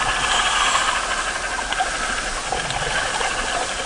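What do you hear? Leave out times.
Steady underwater hiss heard through an action camera's waterproof housing.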